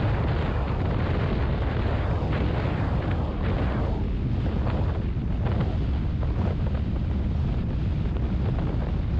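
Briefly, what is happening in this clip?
Wind buffeting on the microphone of a maxi scooter riding at road speed: a dense, steady rumble with road and engine noise underneath.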